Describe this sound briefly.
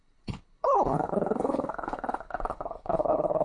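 A Chihuahua fussing.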